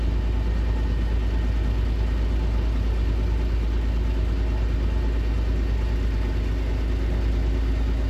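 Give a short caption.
Engine idling steadily: a constant low hum with a steady drone that doesn't change.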